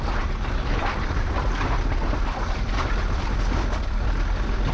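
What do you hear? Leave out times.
SsangYong Actyon Sports ute driving over a gravel riverbed: a steady engine drone under a heavy low rumble of tyres on stones.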